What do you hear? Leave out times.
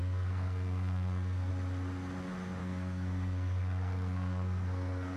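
Airship's engine and propeller drone heard inside the gondola in flight.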